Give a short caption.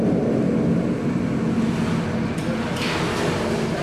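Water splashing onto concrete paving, gradually dying away, with a few sharp taps, over the steady hum of a truck crane's engine running.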